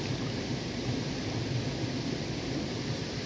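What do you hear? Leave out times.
Shallow stream running steadily over stones, an even rushing of water.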